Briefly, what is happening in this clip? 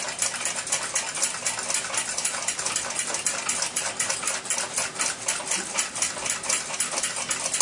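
Chelsea ship's bell clock ticking rapidly and evenly from its balance-wheel escapement, the movement running.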